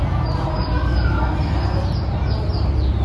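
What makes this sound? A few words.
rooster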